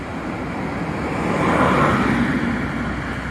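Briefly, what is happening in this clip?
Road traffic.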